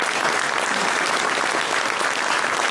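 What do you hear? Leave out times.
Audience applauding.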